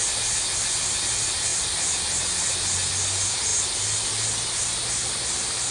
紙寮坑, 桃米里Puli Township - Cicada sounds
Cicada sounds
Zoom H2n MS+XY